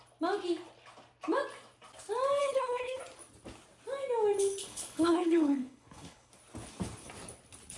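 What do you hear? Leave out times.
Excited dog whining in greeting.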